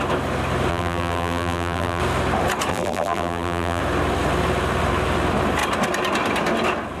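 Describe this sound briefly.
Tractor-powered wood chipper running steadily together with the tractor's engine, with several short crackling bursts as branches are fed in and chipped.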